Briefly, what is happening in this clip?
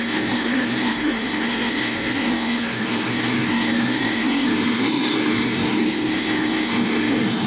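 Honda GX31 single-cylinder four-stroke petrol engine of a 1/6 scale radio-controlled tank running.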